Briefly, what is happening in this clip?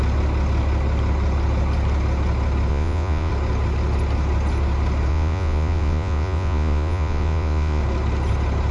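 Dump truck's diesel engine idling steadily with a deep, even hum. A few light knocks sound over it.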